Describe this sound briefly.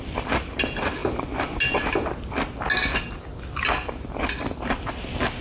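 Metal fork clinking and scraping against a plate, in many irregular short taps as salad is gathered up.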